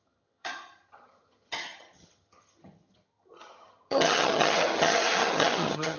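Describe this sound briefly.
A few short knocks and clatters from handling metal ducting.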